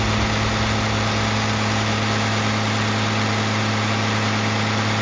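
John Deere tractor engine running at a steady speed, driving a grain cart's unloading auger, with an even hiss of shelled corn pouring into a grain trailer over the engine's hum.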